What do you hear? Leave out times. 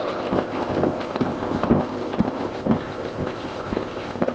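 Alpine slide sled running down the chute: a steady rattle and scrape of the sled on the track, full of small knocks and clicks.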